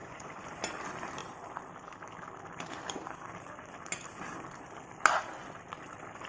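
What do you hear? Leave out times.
Thick colocasia curry bubbling and sizzling in a wok as a metal spoon stirs it, with a steady bubbling hiss and a few light knocks of the spoon.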